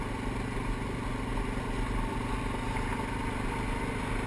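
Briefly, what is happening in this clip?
ATV engine running steadily under way, with the tyres rolling on a gravel road.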